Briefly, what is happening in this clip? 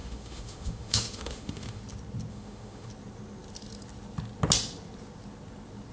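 Victorinox Explorer Swiss Army knife being handled, its tools opened and closed: scattered small metal clicks and ticks, with a few sharp louder snaps spread through.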